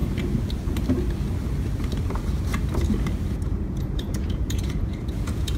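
Scattered light clicks and rattles of a fridge compressor's plastic start relay and overload being pushed onto its terminals, over a low steady hum.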